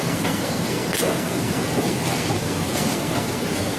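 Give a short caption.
Steady hiss of the courtroom audio feed, broken by a few faint clicks and taps.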